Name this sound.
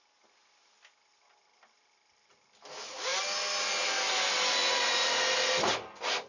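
power drill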